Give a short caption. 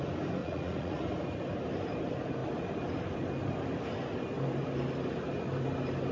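Gear hobbing machine running steadily as its hob cuts helical teeth into a stainless steel pinion shaft under flowing cutting oil. It makes a continuous mechanical drone with a few held tones.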